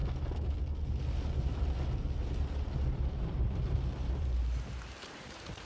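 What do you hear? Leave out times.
Heavy rain pelting a moving car's windscreen and roof, over a deep rumble from the car on the road.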